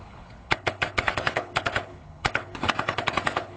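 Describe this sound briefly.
Paintball markers firing rapid strings of sharp pops, more than one gun going at once.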